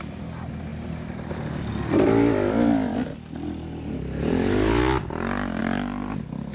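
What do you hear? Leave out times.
Several enduro dirt bikes revving hard one after another as they climb a steep muddy bank, their engine pitch repeatedly rising and falling.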